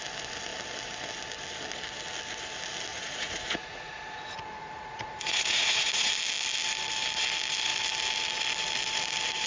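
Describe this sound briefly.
Stick-welding arc from a 3/32" 7018 electrode at about 95 amps, crackling and hissing steadily as it lays a weld on steel.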